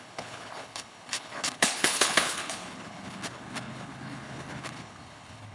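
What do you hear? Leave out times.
Paintball markers firing: three quick bursts of several sharp pops each.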